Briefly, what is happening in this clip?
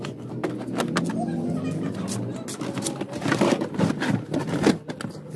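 A string of sharp clicks, knocks and rustles from a worker handling things inside a car's cabin.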